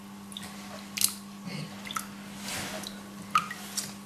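Water splashing and dripping in a bowl as a hand and a slotted spoon work through boiled chickpeas, skimming off the loose skins. The splashes are short and scattered, the sharpest about a second in, over a faint steady hum.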